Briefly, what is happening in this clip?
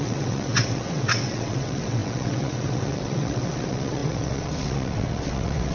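Sharp plastic clicks and knocks from a plastic bike phone holder being handled, about eight in all.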